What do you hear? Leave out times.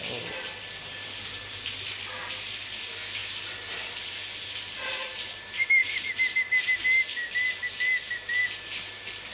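Hose water under pump pressure spraying hard onto a wet concrete floor and a water buffalo's legs.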